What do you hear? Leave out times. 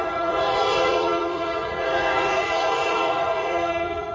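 NJ Transit train horn sounding a multi-tone chord.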